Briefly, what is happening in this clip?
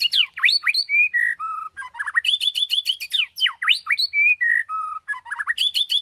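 White-rumped shama (murai batu) singing loudly. First come varied whistled phrases with sliding notes.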